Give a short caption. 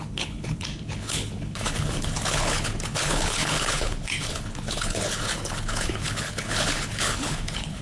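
Close-miked eating sounds: a man chewing and crunching on food, naan tearing, and small clicks of fingers against plates, over a steady low hum.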